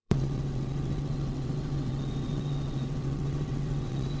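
Helicopter in flight: the engine and rotors give a steady, loud, unchanging drone with a strong low hum, cutting in just after the start.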